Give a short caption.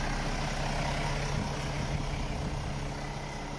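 Scania R450 truck's 13-litre straight-six diesel idling steadily.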